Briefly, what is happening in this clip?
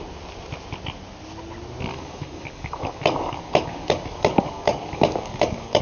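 Paintball marker firing strings of sharp pops.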